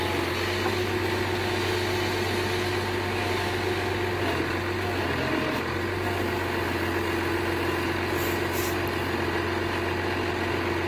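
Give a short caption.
John Deere 6600 tractor's diesel engine running steadily.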